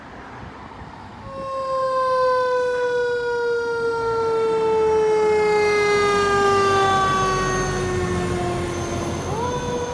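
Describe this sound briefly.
Fire apparatus siren wailing as the fire engine and ladder truck respond: each cycle winds up quickly.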